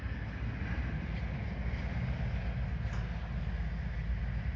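Wind buffeting the microphone outdoors: a steady, fluttering low rumble with a fainter hiss above it.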